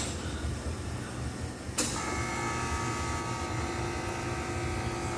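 Soft-serve ice cream machine running, a steady low motor hum. About two seconds in, a steady whine of several held tones sets in and carries on.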